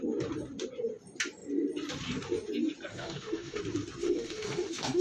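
Many domestic pigeons cooing at once in a loft, their low coos overlapping.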